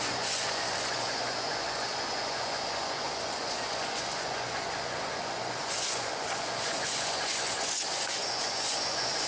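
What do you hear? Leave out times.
Insects droning steadily in a continuous high-pitched buzz.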